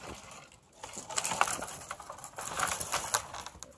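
Crunching and rustling of snow-laden brush and branches being handled and pushed through, in several rough bursts over the middle couple of seconds.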